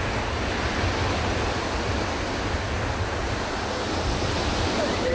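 Sea waves washing steadily, an even surf noise with a deep rumble.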